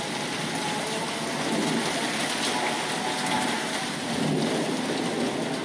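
Steady rain falling during a thunderstorm, with a sharp louder thump about four and a half seconds in.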